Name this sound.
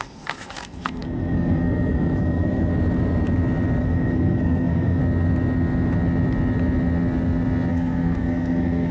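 airplane cabin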